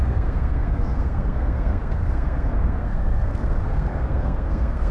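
Steady low rumble with a faint hiss: outdoor background noise, with no distinct events.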